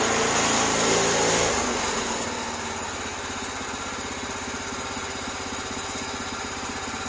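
Predator small gas engine running under load as the machine's belt drive is tested. It drops to a quieter, steady run about one and a half seconds in and cuts off at the very end.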